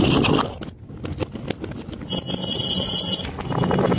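Crinkling of a plastic candy bag and a clatter of light candy pieces dropping into a glass mason jar, with scattered clicks of pieces striking the glass.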